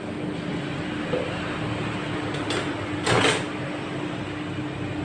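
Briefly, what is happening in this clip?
Steady mechanical hum from the ice cream roll machine, with a few glass clinks and a handheld mixer whisking ice cream mix in a glass mug.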